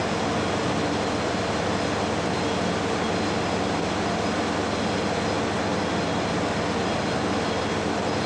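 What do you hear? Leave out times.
Large container ship's engines and machinery running as it passes: a steady mechanical drone with hiss and a few faint high whines.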